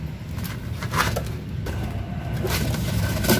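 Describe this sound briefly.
Handling noise from a carbon-fibre motorcycle silencer being lifted out of its foam-packed cardboard box: scattered sharp taps and clicks of cardboard and foam, about half a dozen, over a steady low hum.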